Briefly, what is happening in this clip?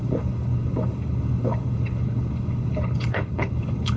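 Close-miked drinking and eating sounds: faint sips and small mouth clicks from drinking iced juice through a straw, over a steady low hum.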